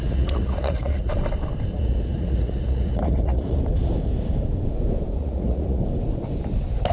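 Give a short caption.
Wind buffeting the microphone of a pole-mounted camera on a tandem paraglider coming in to land: a heavy, steady low rumble. A few sharp knocks and clicks break through it.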